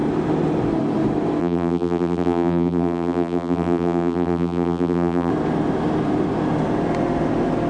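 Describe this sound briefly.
Vimek 404 T3 small forest harvester's engine and hydraulics running steadily under load, heard from inside the cab, while the crane and harvester head work a felled stem.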